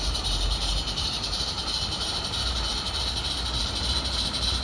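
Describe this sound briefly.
Roundhouse Davenport live-steam garden locomotive running with its train, giving a steady hiss of steam.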